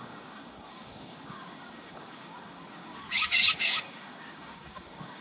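Asir magpie giving three short, harsh calls in quick succession about three and a half seconds in.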